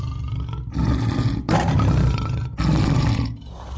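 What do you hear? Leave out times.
A lion's roaring bout: a series of loud roars that taper into shorter, quieter grunts.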